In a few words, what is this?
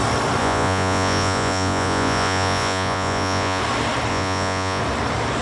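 turboprop aircraft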